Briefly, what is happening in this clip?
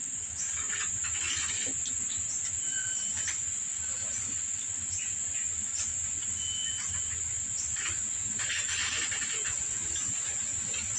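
Steady high-pitched insect chirring.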